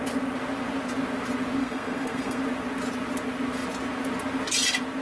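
Hagfish roasting on a wire grill over a straw fire: a steady low hum under light crackling clicks. Near the end comes a brief, louder scraping hiss as tongs move the fish across the mesh.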